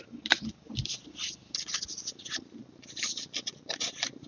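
A stack of trading cards being flipped through by hand, the cards sliding and rubbing against one another in a faint run of short, scratchy swishes, several a second.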